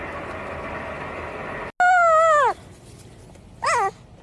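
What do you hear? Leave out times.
Very young husky puppies howling.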